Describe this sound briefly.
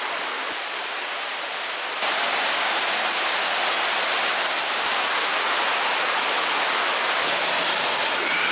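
Rushing water of a rocky river tumbling over boulders and small cascades. It makes a steady, even rush whose loudness steps up and down abruptly a few times.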